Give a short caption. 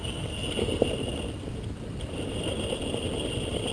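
Gmade Sawback RC scale crawler's Holmes Hobbies 27-turn brushed motor and geartrain whining as the truck crawls slowly up a rock ledge.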